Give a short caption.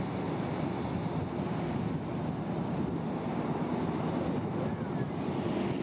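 The four Wright Cyclone radial piston engines of a B-17 Flying Fortress running as it taxis, with a steady propeller drone that grows slowly louder.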